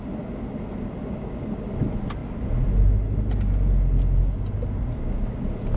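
Car interior rumble from the engine and tyres as the car pulls away and turns through an intersection; the low rumble grows clearly louder about two and a half seconds in, with a few faint clicks over it.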